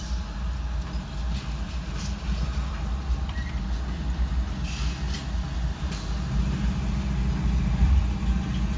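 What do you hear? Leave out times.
CSX GE diesel-electric locomotives pulling a coal train out of the yard, heard from inside a car.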